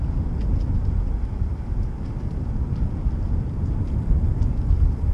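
Steady low rumble of wind on the microphone and tyre noise from a bicycle rolling along the trail, with a few faint ticks.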